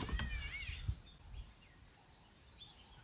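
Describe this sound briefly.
A steady, high-pitched insect chorus shrilling without a break.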